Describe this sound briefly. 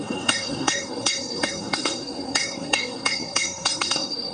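Hand hammer striking hot steel bar stock on an anvil.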